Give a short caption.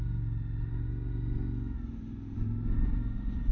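Motorcycle engine running at low speed in town traffic, with rumble on the microphone. The engine note rises and falls gently with the throttle, and a few short knocks come through.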